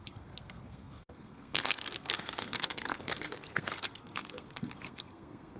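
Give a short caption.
Wood campfire crackling and popping.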